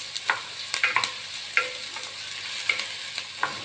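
Chopped onions, shallots and green chillies sizzling in sesame oil in a clay pot, stirred with a wooden spatula that scrapes and knocks against the pot in short, irregular strokes.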